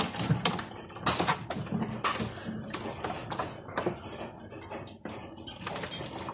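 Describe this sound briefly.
Toy Miele washing machine running its rinse: the small drum motor and gears clicking and rattling at an irregular rate as the drum turns, with water sloshing around the socks.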